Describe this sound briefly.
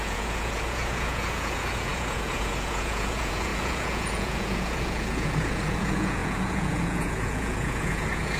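Steady low rumble of a large bus's diesel engine idling.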